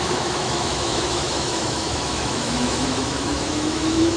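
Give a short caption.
Keihan 8000 series electric train standing at the platform, its onboard equipment giving a steady hum with a high held tone.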